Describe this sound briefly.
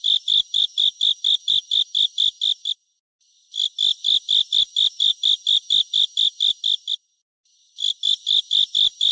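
Grasshopper stridulating.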